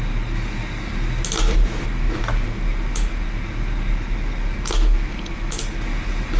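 Computer mouse button clicking about five times, spread unevenly over several seconds, over a faint low steady hum.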